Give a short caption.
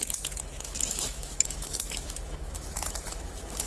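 Twigs and leaf litter crackling and snapping as someone moves through forest undergrowth: an irregular run of short sharp snaps and rustles over a steady low rumble.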